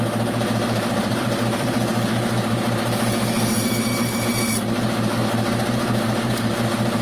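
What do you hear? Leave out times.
Bandsaw running with a steady motor hum.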